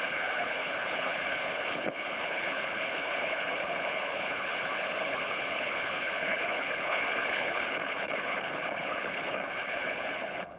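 Typhoon wind and heavy rain: a steady rushing noise that drops and turns quieter near the end.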